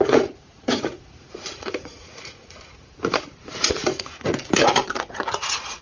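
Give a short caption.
A small plastic packet of slime add-ins crinkling and rustling as it is handled and torn open, in irregular bursts of crackling.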